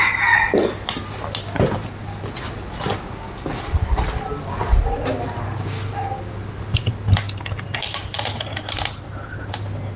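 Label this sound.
rooster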